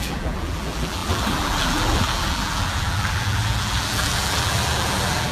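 Livestock lorry running, a steady low engine hum with an even hiss over it, dropping away just before the end.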